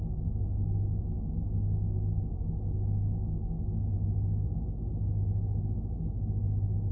Nørgårdvej, Struer, Danmark - Drone sound
Drone sound recorded with Lome Geofone, placed outside on a large contanier (placed on the beach) with an activ pump inside. Øivind Weingaarde.